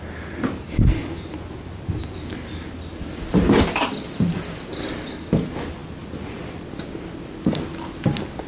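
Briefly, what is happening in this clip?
Footsteps, scuffs and knocks of a person walking and climbing around a concrete and brick bunker with a body-worn camera, irregular and uneven.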